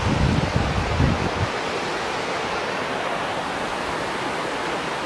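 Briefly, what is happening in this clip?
Steady, unbroken rush of flowing river water and waterfall.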